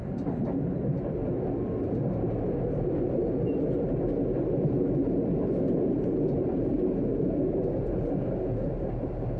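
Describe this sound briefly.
A tram running along the rails.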